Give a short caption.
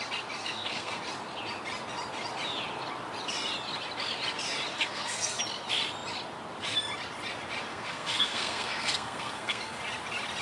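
A flock of monk (Quaker) parakeets chattering and squawking continuously, many short, harsh calls overlapping, over steady background noise.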